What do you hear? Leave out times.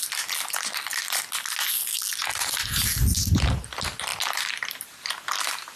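Plastic snack-chip bags being handled and squeezed, crinkling and crackling in dense bursts. A few dull low thuds come and go as the bags are pressed.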